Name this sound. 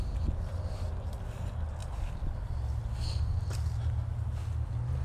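footsteps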